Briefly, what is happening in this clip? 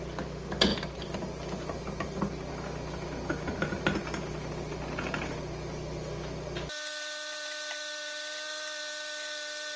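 Metal clutch parts of a Yamaha XT350 engine clinking and knocking as they are slid onto the shaft and handled.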